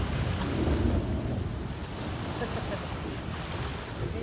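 Lake Michigan waves breaking and washing up on a sandy shore, with gusty wind buffeting the microphone.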